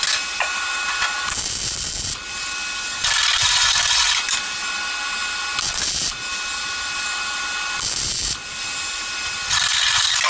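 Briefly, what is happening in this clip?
Wire-feed MIG welder stitching a patch into a car's steel sill panel.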